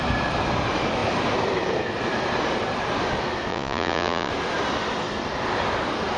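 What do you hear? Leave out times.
JR 383 series limited express Shinano passing through the station at speed without stopping: a loud, steady noise of wheels and rushing air from the train going by.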